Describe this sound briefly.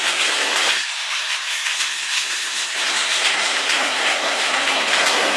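Freight train cars rolling past at close range: steel wheels running on the rails with a steady hiss and clicks of wheels passing over rail joints, the noise swelling and easing as the cars go by.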